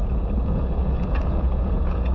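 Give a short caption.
Wind rushing over a camera microphone on a cyclocross rider at race speed: a loud, steady low rumble, with small knocks and rattles from the bicycle over rough ground.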